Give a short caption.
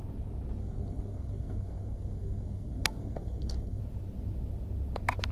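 Steady low rumble of distant city traffic, with scattered light clicks.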